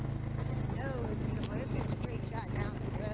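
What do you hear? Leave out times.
A 2012 Polaris Sportsman 500 ATV's single-cylinder four-stroke engine running steadily under way.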